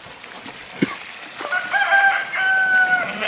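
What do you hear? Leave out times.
A sudden loud flurry of wingbeats as a goose takes off.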